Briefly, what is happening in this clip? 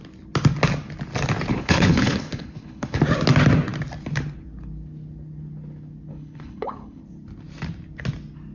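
Smartphones and plastic phone cases clattering and knocking against each other as a hand rummages through a pile of them on a table.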